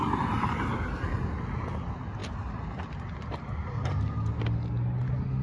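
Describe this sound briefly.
Road traffic: a steady hum of tyre and engine noise.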